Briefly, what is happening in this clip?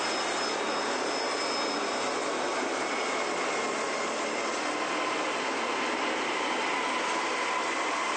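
Freight train with a lashup of diesel locomotives rolling past close by.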